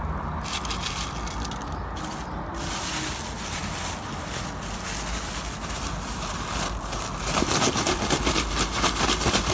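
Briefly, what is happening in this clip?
Baked potato chips being shaken in a closed plastic bag to coat them in seasoning.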